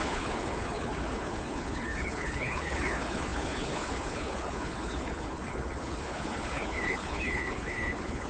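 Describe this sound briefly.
Floodwater rushing and churning through a breach in a river embankment (levee), a steady noise of turbulent water.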